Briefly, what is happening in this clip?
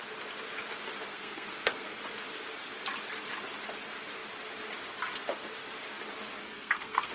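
Green vegetable soup trickling from a tilted metal saucepan into another metal pan, with scattered light clicks and scrapes of a wooden spoon against the pan.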